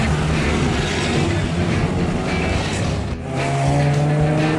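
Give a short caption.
Engine noise heard from inside a moving car overtaking climbing tractor-trailers.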